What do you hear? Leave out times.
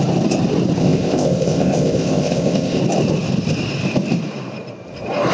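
Wooden roller coaster's Timberliner train running along its track: a steady, loud rumble and rush of noise.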